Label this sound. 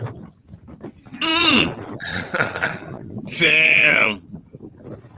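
shouting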